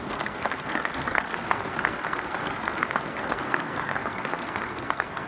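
Audience applauding, a dense patter of clapping that starts at once and dies away near the end.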